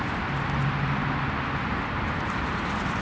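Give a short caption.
Steady outdoor background hiss at an even level.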